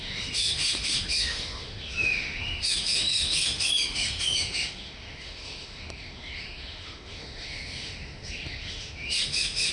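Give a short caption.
A group of birds calling.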